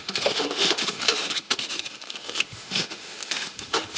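Aluminum foil crinkling and crackling in irregular bursts as a foil-wrapped packet of cooked trout is peeled open by hand.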